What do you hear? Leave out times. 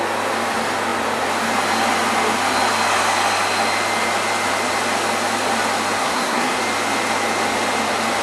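Steady hiss of water jets spraying under about 8 bar pressure from several holes drilled in a test pipe, with a low hum underneath. The leaks are still open while leak-repair chemical is pumped through the line.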